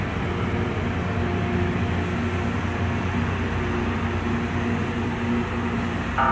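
Loram rail grinder's diesel engines running steadily as it pulls away along the track. About six seconds in, a loud horn-like tone starts: a short blast, then a held tone that steps up in pitch.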